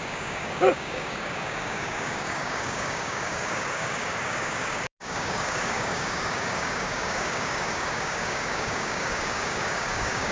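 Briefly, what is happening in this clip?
Steady rushing roar of a tall waterfall crashing into its rocky pool and stream.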